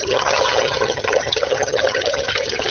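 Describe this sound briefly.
Water trickling, pouring and dripping in irregular spells, with small clicks and knocks throughout.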